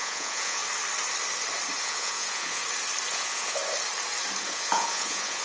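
Butter beans, tomatoes, onions and green chillies sizzling steadily in hot oil in an aluminium pressure cooker, with one light tap a little past four and a half seconds in.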